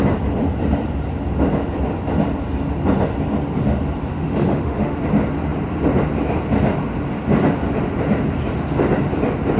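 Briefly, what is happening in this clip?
Nagoya Aonami Line train running at speed, heard from inside the car: a steady rumble of wheels on rail with scattered clicks and knocks.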